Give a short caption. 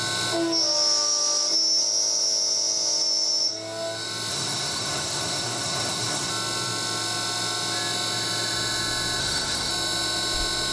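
End mill cutting 6061-T6 aluminium under flood coolant, spun by an old brushless DC spindle motor that tops out at 3300 rpm: a steady machining whine made of several fixed tones.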